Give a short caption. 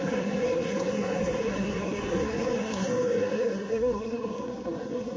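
Small electric fan of a PID-controlled ping pong ball levitation rig running steadily under PWM drive: a hum with a strong steady tone.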